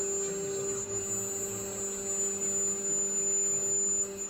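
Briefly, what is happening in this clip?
Small desktop CNC mill running its spindle in a steady whine while it cuts plastic, on the final cut-out pass around a part left without holding tabs.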